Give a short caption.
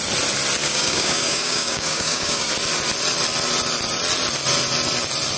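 Honda GX four-stroke backpack brush cutter running under load, its spinning nylon line cutting through tall grass. The engine speed wavers slightly up and down as the cutter sweeps through the grass.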